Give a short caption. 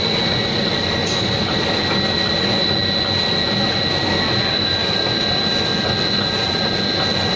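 Pet-food extrusion line machinery running: a loud, steady factory drone with a constant high whine over it.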